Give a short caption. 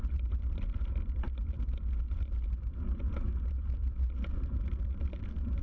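A steady, loud low rumble with a faint background din over it.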